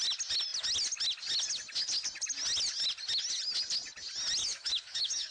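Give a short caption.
Sunbirds twittering in a rapid, unbroken stream of high-pitched chirps: a lure-call recording of konin sunbirds used to draw wild birds in.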